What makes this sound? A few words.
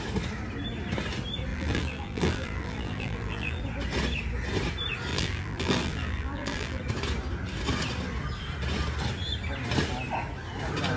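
crow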